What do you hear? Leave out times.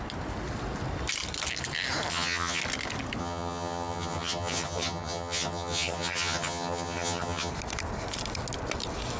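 Car tyre rolling over and crushing crunchy objects.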